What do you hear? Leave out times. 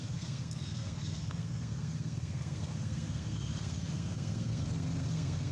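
A steady low engine hum, like a motor vehicle running nearby.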